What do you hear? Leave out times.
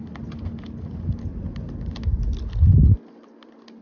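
Hamsters scratching and gnawing in their enclosure: light scattered clicks and patter over a steady low hum.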